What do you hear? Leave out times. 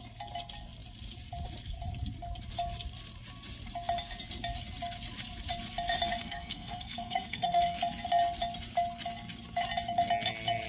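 Bells hung on grazing sheep clanking and ringing irregularly as the flock moves about.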